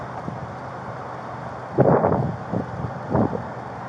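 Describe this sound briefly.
Steady street noise with wind on a body-worn camera's microphone, broken by short bursts of indistinct voices.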